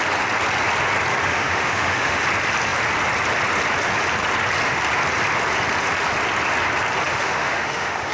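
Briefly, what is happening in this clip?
Audience applauding steadily.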